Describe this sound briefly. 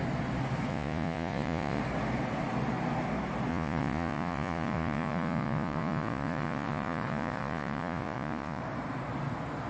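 Steady city traffic noise: cars running along a multi-lane road, with no single vehicle standing out.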